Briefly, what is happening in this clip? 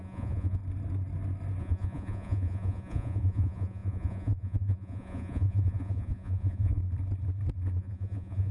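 Steady, loud low rumble of wind and road vibration on the microphone of a GoPro Hero 2 mounted on the seat post of a moving bicycle.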